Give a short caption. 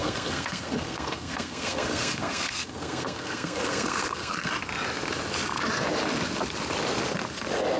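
Boots and trekking poles crunching and scraping on loose volcanic scree and rock during a steep climb.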